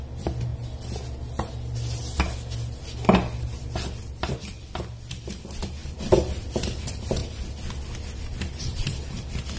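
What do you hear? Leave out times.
Wooden rolling pin rolling a floured disc of dough on a wooden board, with hands pressing it: soft, irregular rubbing strokes and light knocks of the pin on the board. A low steady hum underlies it.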